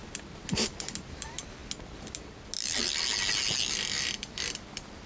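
Spinning reel being cranked to bring up a hooked fish through the ice: a few light clicks at first, then from about three seconds in a steady whir of the reel's gears, stopping shortly before the end.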